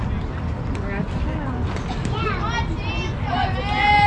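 Girls' high-pitched voices calling out and cheering in drawn-out, rising and falling shouts, beginning about halfway through and getting louder at the end, over a steady low outdoor rumble.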